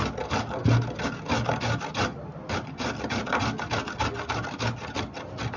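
A raw carrot grated on a metal box grater with quick, rhythmic rasping strokes, about two to three a second, each with a light knock of the grater on the wooden board.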